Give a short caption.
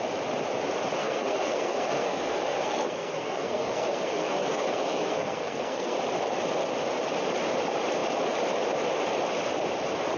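Skovorodka hot spring's water boiling and bubbling up through the stones and running off, a steady rushing, bubbling noise.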